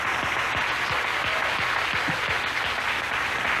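Studio audience applauding, with separate claps standing out irregularly over the general clapping.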